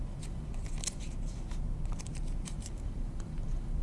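Paper being handled at a desk: a scatter of faint, crisp, irregular clicks and rustles, as slips of paper are cut or written on.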